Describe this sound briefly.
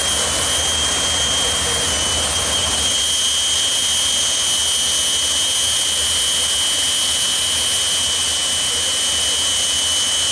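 Jet turbine engine of a pulling tractor idling with a steady high whine over a low rumble.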